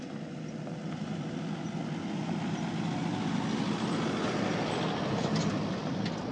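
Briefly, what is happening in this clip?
A four-wheel-drive ute towing a camper trailer driving past on a sandy track.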